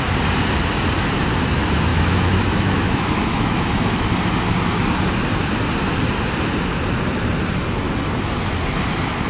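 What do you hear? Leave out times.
Ocean surf breaking and washing over a rocky shore: a continuous rush of water with a deep rumble, swelling and easing a little.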